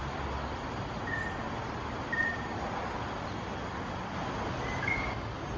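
Greater racket-tailed drongo giving a few short, clear whistled notes, two of them close together near the end, over a steady hum of traffic.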